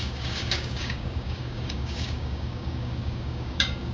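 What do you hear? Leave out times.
Foam block being pushed through a tensioned wire cutter.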